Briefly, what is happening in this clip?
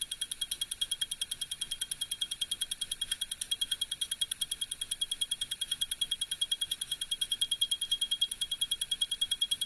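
Zenith El Primero 3600 automatic chronograph movement ticking.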